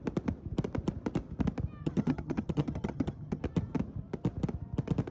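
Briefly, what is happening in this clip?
Fireworks display in a rapid barrage: aerial shells launching and bursting in quick succession.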